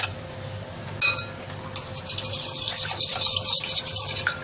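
Wire whisk beating eggs and oil in a glass bowl: a few separate clinks, then about two seconds of rapid light ticking of the metal wires against the glass, ending with one more clink.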